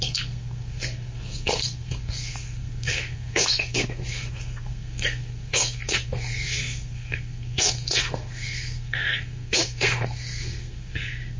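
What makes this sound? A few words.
clicks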